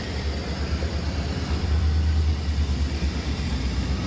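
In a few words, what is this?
diesel locomotive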